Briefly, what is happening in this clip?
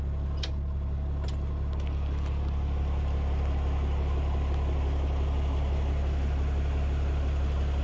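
Fire pumper truck's Cummins diesel engine idling steadily.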